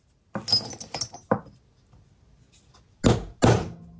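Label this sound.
hammer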